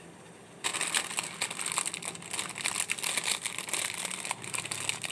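Plastic wrapper of a Shoop instant-noodle packet crinkling and crackling as it is torn open by hand, starting about half a second in, with the loudest crackle near the end.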